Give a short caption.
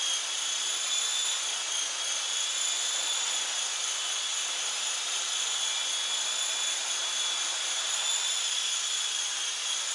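Small electric RC helicopter (Looky II) whining steadily at high pitch as its motor and rotor hold it in hover.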